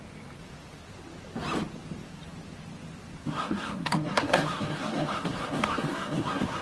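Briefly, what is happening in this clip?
Epson WorkForce Pro WF-M4119 monochrome inkjet printer printing a status sheet.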